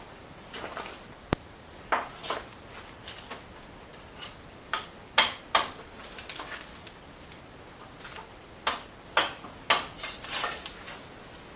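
Footsteps crunching on gravel at an uneven walking pace, with a single sharp click about one and a half seconds in.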